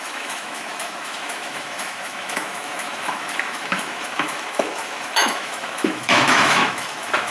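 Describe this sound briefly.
Wet boiled noodles sliding from a plastic colander into a hot wok of stir-fried vegetables and chicken, with a steady sizzle and small taps of a wooden spoon.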